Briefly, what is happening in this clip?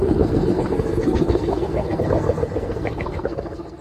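Radio broadcast audio.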